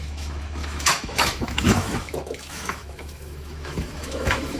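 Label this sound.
trailer wall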